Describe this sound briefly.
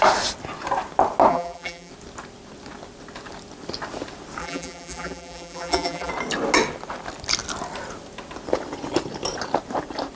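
Close-up chewing and eating, with metal chopsticks and a spoon clicking against ceramic bowls. Small clicks run throughout, with a few louder clatters.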